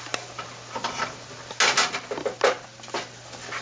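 Spatula scraping and knocking against a nonstick skillet while stirring flour in hot oil to cook it off for gravy, with a few sharp knocks, the loudest pair about two seconds in.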